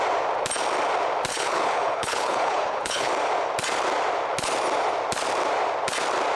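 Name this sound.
pistol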